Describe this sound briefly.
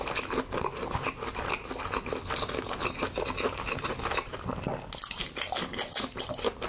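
Close-miked chewing of a mouthful of crab bibimbap: a dense run of wet mouth clicks, smacks and small crunches.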